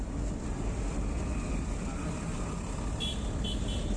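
Steady low rumble of the car's engine and tyres heard from inside the cabin while driving, with street traffic around it. A little after three seconds in come three short, high-pitched toots of a vehicle horn.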